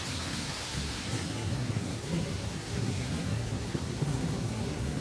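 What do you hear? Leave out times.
Blue Origin New Shepard rocket's BE-3 engine firing on the launch pad just after ignition.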